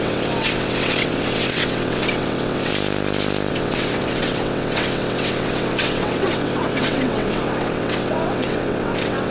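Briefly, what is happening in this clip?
A steady hum made of several even tones runs under the whole recording.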